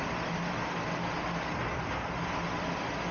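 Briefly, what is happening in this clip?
Commercial conveyor dishwasher running: a steady, loud drone of its pumps and water spray with a constant low hum, and now and then a brief clatter of metal pans or racks.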